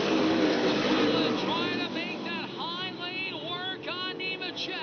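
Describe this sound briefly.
Field of V8 late-model stock cars racing on a short oval.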